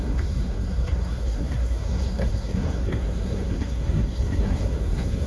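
Steam locomotive 45231, an LMS Black Five, hissing as steam escapes around its cylinders and front end, over a steady low rumble with light ticking about twice a second.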